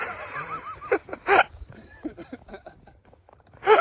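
Young men's voices shouting, yelping and laughing: a noisy, wavering cry near the start, then short sharp yells about one and a half seconds in and again near the end.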